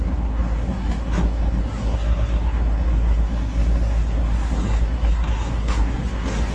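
Low steady rumble of a handheld camera being carried while walking, with a faint steady hum and a couple of light knocks of handling.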